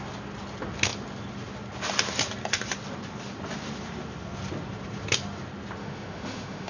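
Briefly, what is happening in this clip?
Sharp clicks and light scraping of hand tools working on a washing machine's circuit board, in several short clusters of rapid ticks, over a faint steady hum.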